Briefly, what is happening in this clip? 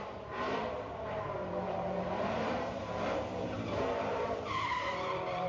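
Drift cars sliding through a corner: engines revved hard, the pitch rising and falling again and again as the throttle is worked, with tyre squeal.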